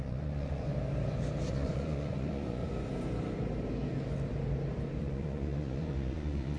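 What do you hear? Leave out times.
Steady low rumble of a motor vehicle's engine running, with a few faint shifts in pitch.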